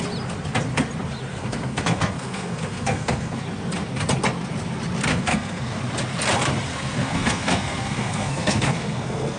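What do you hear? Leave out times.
A 7¼-inch gauge miniature diesel locomotive running steadily with a low hum, heard from a carriage it is hauling, while the wheels clatter in irregular clicks over the track.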